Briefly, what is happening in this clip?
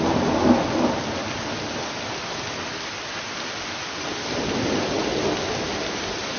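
Thunderstorm: steady rain with thunder.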